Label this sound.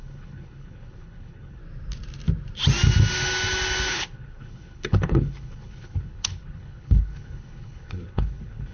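cordless drill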